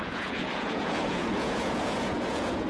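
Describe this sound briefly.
Twin-engine F/A-18 fighter jet at high power in a display pass.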